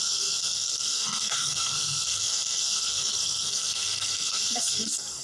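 Sliced button mushrooms and onions sizzling in butter in a pan, a steady hiss, as cream is poured in. The hiss drops off suddenly about five seconds in.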